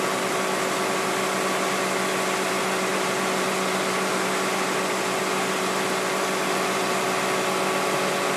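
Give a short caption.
A vehicle engine idling steadily, a constant mechanical hum with several steady tones.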